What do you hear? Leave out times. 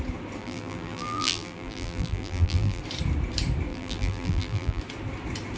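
Plastic mirror cube being twisted by hand: irregular light clicks and clacks as its layers turn, with occasional soft low thumps, over steady background noise.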